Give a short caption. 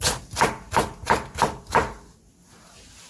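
Chef's knife chopping green onion (the white part of a Korean leek) on a wooden cutting board.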